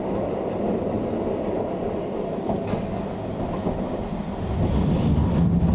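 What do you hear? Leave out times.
Tosa Electric Railway streetcar with nose-suspended traction motors running along the rails, heard from the driver's cab: a steady rumble of wheels and motors.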